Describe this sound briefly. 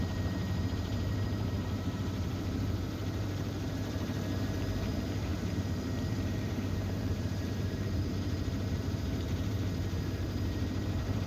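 Helicopter engine and rotor heard from inside the cabin: a loud, steady, deep drone.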